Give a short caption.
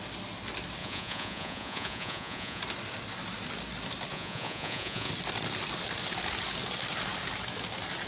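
Roco H0-scale model trains running on the layout's track.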